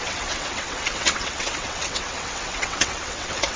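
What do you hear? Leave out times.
Light rain.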